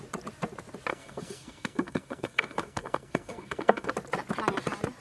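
Hands patting and pressing flour onto whole raw red fish in a metal tray. The sound is a quick, irregular run of soft pats and taps.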